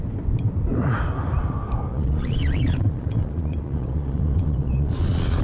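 Wind buffeting an action camera's microphone, a steady low rumble, with a few short high squeaks and a brief hiss about five seconds in.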